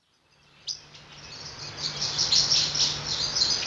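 Birds chirping, fading in from silence, many short high chirps in quick irregular succession over a faint steady low hum.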